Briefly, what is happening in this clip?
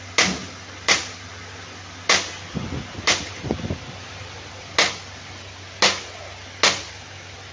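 Claw hammer tapping the metal crimp tabs along a Proton Saga radiator's header, closing them down to clamp the tank tight.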